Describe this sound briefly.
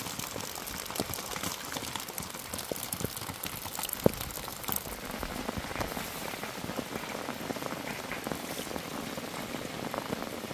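Steady rain falling, a dense patter of drops.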